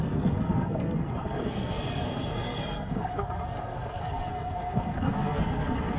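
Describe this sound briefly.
Scuba diver breathing through a regulator underwater.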